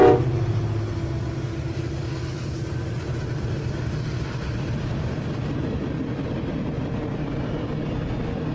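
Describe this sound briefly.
Union Pacific diesel freight locomotive sounding its multi-note horn as it approaches and passes.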